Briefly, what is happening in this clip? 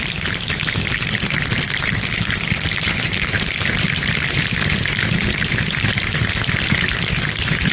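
A choir imitating rain with their hands held up to microphones: many hands rubbing and clicking together into a dense, rain-like patter of fine ticks that grows steadily louder.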